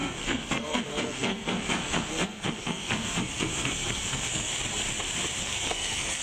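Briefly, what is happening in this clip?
A Class 5MT steam locomotive working through a station.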